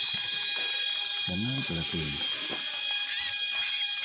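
Steady high-pitched buzzing of rainforest insects, several unchanging tones at once, with a short low murmur of a man's voice in the middle.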